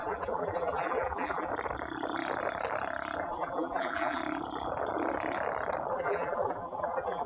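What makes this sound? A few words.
motorcycle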